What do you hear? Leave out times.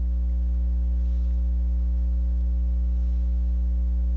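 Steady electrical mains hum: a low drone with a stack of higher overtones, unchanging in pitch and level.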